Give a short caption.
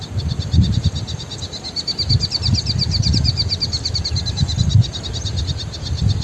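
Chirping from small field creatures.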